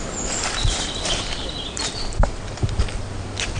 Part of the Sounds of the Neolithic SDRLP project funded by The Heritage Lottery Fund and WDDC.